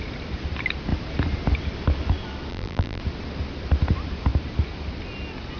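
Irregular, muffled low thumps and knocks, several a second, over a faint low hum: small waves lapping and sloshing against a waterproof action camera's housing held half-submerged at the sea surface.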